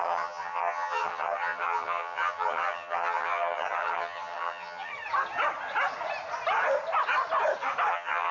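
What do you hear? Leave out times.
A pack of hunting dogs barking and yelping over one another without a break, many dogs at once, excited on the hunt.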